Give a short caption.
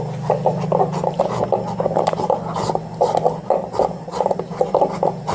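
A Rottweiler chewing on a plastic drink bottle, gnawing at the capped end.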